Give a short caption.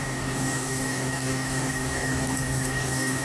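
ZVS flyback driver running with a steady electrical hum, under the faint hiss and crackle of high-voltage discharge through the hot bulb glass, with a few sharp snaps.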